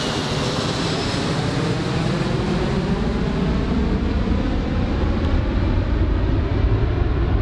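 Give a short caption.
Four-engine jet airliner flying away: a steady jet roar.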